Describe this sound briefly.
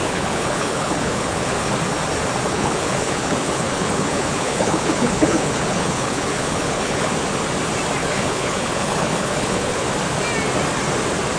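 Shallow rocky river rushing over boulders and small rapids, a steady hiss of flowing water.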